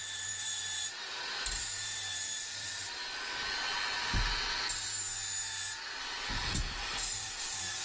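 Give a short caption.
Makita angle grinder running and grinding down the broken metal shaft of a Hobart industrial mixer, to prepare it for welding. The grinder's steady whine shifts in pitch and dips several times as the disc works the metal.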